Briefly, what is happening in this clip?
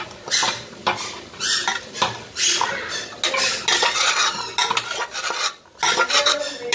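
Metal ladle scraping and clinking against an aluminium pressure cooker as cooked mutton pieces are scooped out into a steel bowl: irregular scrapes and knocks.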